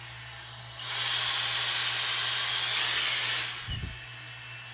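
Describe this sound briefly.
Dyson Airstrait blowing hot air through wet hair to dry and straighten it.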